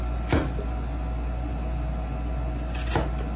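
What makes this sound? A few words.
woodworking tools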